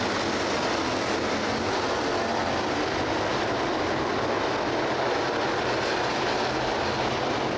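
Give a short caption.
Several dirt late model race cars with 602 crate V8 engines running around the track in a continuous rumble.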